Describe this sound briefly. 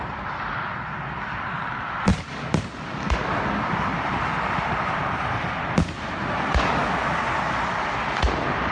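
Aerial firework shells bursting.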